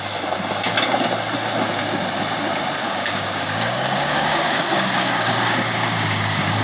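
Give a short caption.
Land Rover Series engine pulling under load as the truck crawls through a muddy, rocky creek bed.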